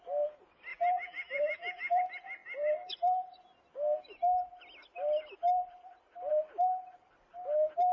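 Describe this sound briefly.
Greater painted-snipe calling its flock.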